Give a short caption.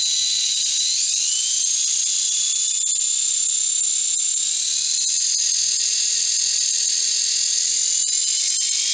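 T-Rex 450 RC helicopter's tail drive spinning with the tail blades off.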